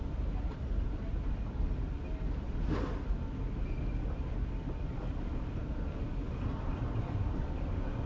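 Steady low rumble of a moving vehicle, with one sharp clack a little under three seconds in.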